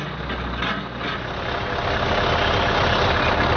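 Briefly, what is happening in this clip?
Volvo L180E high-lift timber loader working logs: its diesel engine runs under load with a deep low rumble while the logs knock and clatter in the grapple.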